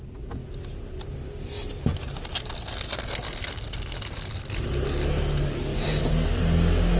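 Plastic wrapping crinkling and rustling as it is pulled off the end of an insulated air-conditioner pipe by hand, in quick crackles, with a low steady rumble setting in about halfway through.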